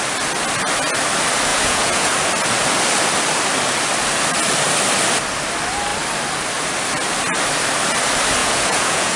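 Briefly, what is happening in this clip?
Sea surf.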